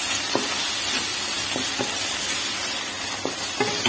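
Chopped tomatoes and onions sizzling steadily in hot oil in a kadai, with a spatula clicking and scraping against the pan every so often as they are stirred.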